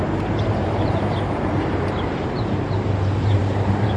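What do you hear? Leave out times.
Steady street traffic noise.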